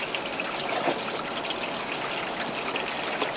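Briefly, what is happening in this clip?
Steady trickle of running water, as from the seawater flow into a live-bait tank, with a couple of faint knocks as a dip net on a pole is worked through the tank.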